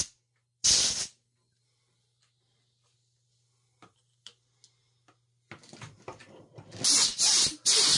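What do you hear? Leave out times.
Compressed-air blow gun hissing in short blasts at the handlebar.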